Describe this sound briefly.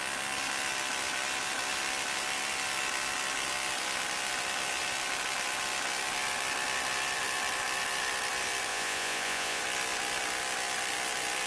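OS FS-40 four-stroke glow engine with an APC 11x6 propeller starting on its first run after a rebuild.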